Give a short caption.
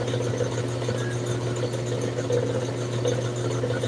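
A small motor's steady low hum, unchanging throughout.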